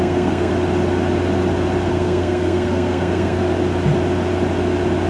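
A steady low hum with an even hiss and a faint steady tone above it, like a running fan or appliance in the room; a soft bump about three and a half seconds in.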